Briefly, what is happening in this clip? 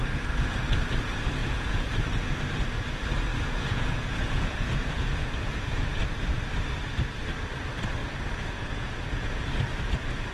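Wind buffeting the microphone on a moving motorcycle, over the running engine and tyre noise of a Yamaha FZ-07 parallel-twin riding at road speed.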